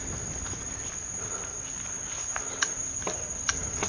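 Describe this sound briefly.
Steady high-pitched chorus of crickets and other insects, over a low rumble.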